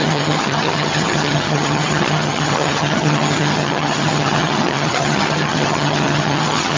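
Blue coloured pencil scratching on paper while shading, faint and continuous, with a single short tap near the end.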